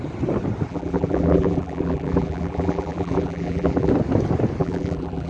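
Coal train hopper cars rolling past, a continuous rumble of steel wheels on the rails, with wind buffeting the microphone.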